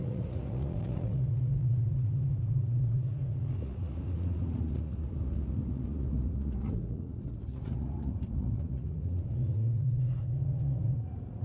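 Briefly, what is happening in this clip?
Turbocharged Saab engine heard from inside the cabin, pulling hard at around 3,500–4,300 rpm under boost.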